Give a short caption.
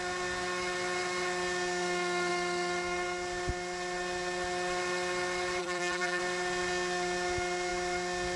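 HobbyKing Swamp Dawg RC airboat's electric motor and air propeller running, a steady high whine heard from on board the boat.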